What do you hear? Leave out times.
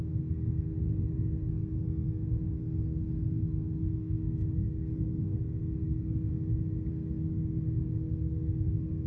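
Boeing 737-800's CFM56-7B turbofan engines at takeoff power, heard inside the cabin over the wing: a loud, steady roar with a few steady humming tones over it, through lift-off and the first climb.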